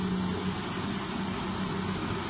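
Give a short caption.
Heavy diesel engines of a large crawler bulldozer and a mining haul truck running steadily under load, a constant low drone within a loud, even rush of noise.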